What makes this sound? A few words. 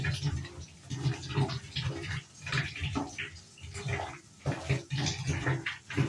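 feet in slime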